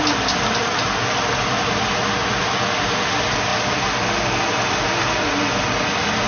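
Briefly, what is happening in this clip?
Meat frying in hot oil in a nonstick wok: a steady sizzle with scattered crackles.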